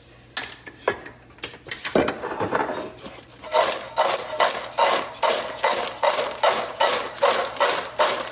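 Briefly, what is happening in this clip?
Fried crinkle-cut potato fries being tossed in a stainless steel mixing bowl to coat them in seasoning.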